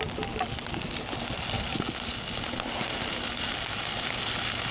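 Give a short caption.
Butter in a pan over a pine campfire, with scattered sharp pops and crackles.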